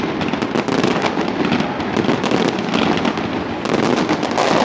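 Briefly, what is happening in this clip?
Large fireworks display: an unbroken, rapid barrage of launches and bangs with crackling.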